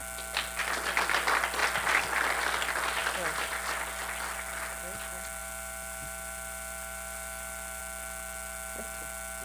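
Audience applauding for about four seconds, then dying away, leaving a steady electrical hum.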